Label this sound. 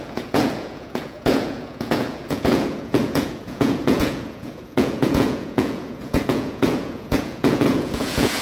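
firecrackers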